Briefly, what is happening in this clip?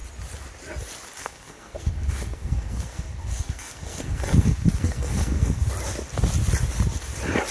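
Footsteps and rustling through grass.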